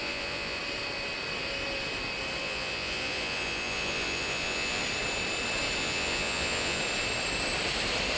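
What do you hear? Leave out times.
Model airplane in flight, heard from its onboard camera.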